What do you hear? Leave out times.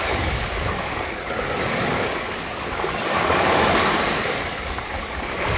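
Small sea waves breaking and washing up over sand and low rocks at the water's edge, swelling and easing in several surges.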